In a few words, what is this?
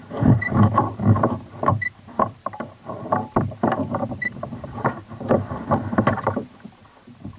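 fish handling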